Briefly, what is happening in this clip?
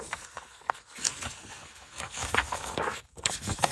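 Sheets of printed paper rustling and shuffling as they are handled and sorted, with irregular soft taps and flicks.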